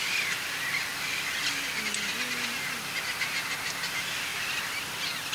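A roosting flock of parrots, mostly red-crowned parrots, calling over one another in a steady chatter, with a louder burst of squawks near the end.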